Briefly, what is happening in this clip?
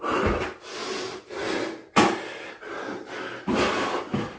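A man breathing hard and loud from exertion while doing pull-ups.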